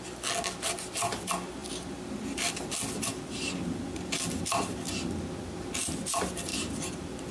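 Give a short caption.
Kitchen knife slicing through galangal root onto a wooden cutting board.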